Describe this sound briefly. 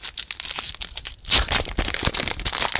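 Foil wrapper of a Magic.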